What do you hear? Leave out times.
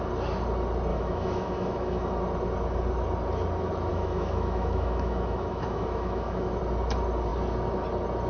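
ACMI 300 W xenon endoscopy light source running with a steady hum from its cooling fan. Four sharp clicks come as its light-guide adapter turret is turned from one connector position to the next.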